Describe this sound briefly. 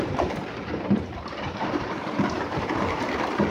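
Steady rain falling, with many small, sharp drop impacts ticking close to the microphone over an even hiss.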